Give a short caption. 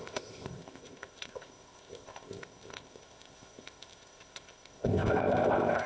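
A diver breathing through a regulator, heard underwater.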